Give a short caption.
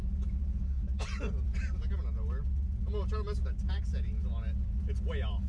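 Cammed 5.3 L LS V8 with a BTR Stage 4 truck cam, heard from inside the cab while driving.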